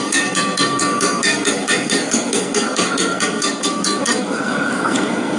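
Badminton racquet string bed tapped repeatedly against the base of the palm: a quick run of sharp pings, about five a second, each with a short ring, stopping a little over four seconds in. The taps work up the string bed from the stem to find the sweet spot by its sound.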